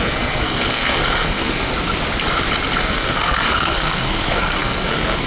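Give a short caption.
Sea water sloshing around a gill net being pulled up by hand in shallow water, with small splashes and drips now and then over a steady wash.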